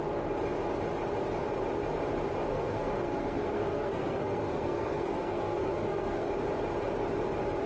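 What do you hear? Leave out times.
KiHa 11 series 100 diesel railcar heard from inside the car, its diesel engine idling with a steady, even hum and no rail-joint clatter.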